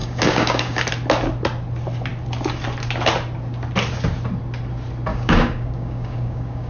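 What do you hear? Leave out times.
Paper flour bag crinkling and flour pouring into a glass mixing bowl.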